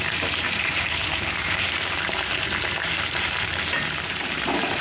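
Marinated chicken pieces deep-frying in hot oil in a kadhai: a steady sizzle with fine crackling. The chicken is at the end of frying, well fried through.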